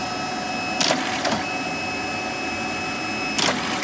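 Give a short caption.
DNP DS640 dye-sublimation photo printer printing a photo.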